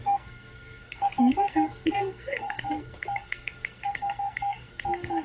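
Mobile phone keypad beeping as its keys are pressed: many short beeps in quick runs, one beep per key press.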